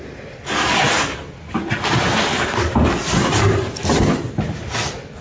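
A cardboard shipping box being opened by hand: rasping scrapes of packing tape and cardboard in uneven bursts, with a few dull knocks near the middle.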